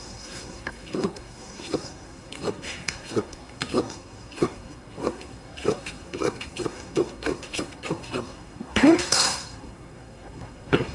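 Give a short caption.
A table knife run around the inside of an aluminium ring (tube) pan to loosen a baked loaf.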